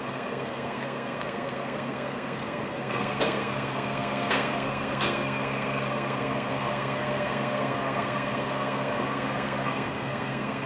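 Steady machine hum that grows slightly fuller about two and a half seconds in, with three light clicks spread over the next two seconds.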